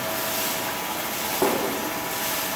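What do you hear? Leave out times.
Paper-roll cutting machine running: a steady mechanical hum and whine.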